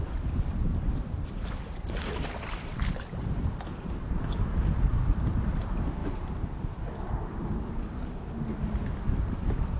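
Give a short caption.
Wind buffeting the microphone on an open boat, a steady low rumble that rises and falls.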